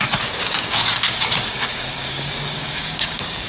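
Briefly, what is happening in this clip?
Small plastic clicks from handling a Kato N gauge model railway car.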